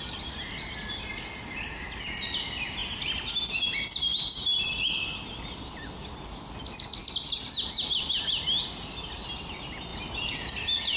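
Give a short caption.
Small birds chirping and singing continuously.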